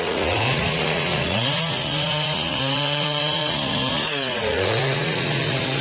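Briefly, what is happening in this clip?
Stihl MS 440 two-stroke chainsaw at high revs crosscutting a durian log, the engine note repeatedly sagging and climbing back as the chain bites into the wood and comes free.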